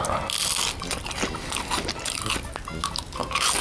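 A bite into a homemade fried chicken nugget about half a second in, then chewing with many small crisp crackles, picked up close to the mouth.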